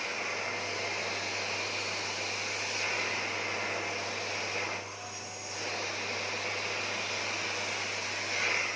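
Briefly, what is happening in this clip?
Philips PowerPro Compact FC9352 1900-watt bagless canister vacuum cleaner running steadily at its minimum power setting while its small nozzle is worked over sofa upholstery. The suction sound dips briefly several times as the nozzle presses onto the fabric.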